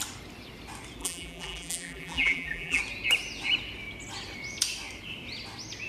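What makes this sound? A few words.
chewing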